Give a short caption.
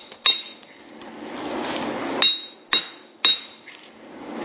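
Metal-on-metal hammering: a red hatchet used as a hammer strikes a small hatchet to drive its loose head back onto the wooden handle.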